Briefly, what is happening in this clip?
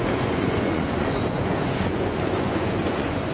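New York City subway train pulling into a terminal station platform.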